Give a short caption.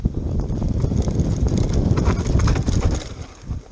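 Mountain bike ridden fast down a wet dirt forest trail: wind buffeting the action camera's microphone, with tyres on dirt and the rattle and clatter of the bike over bumps.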